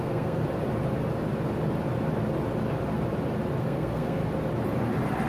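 Steady electric hum and hiss of an aquarium air pump running, feeding an air line that bubbles in a plastic tub of water.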